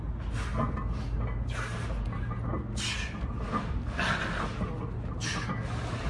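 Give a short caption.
Hard, forceful breathing under a 226 kg farmer's-walk load.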